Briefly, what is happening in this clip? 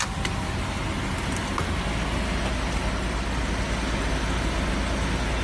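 Car engine idling with a steady low hum.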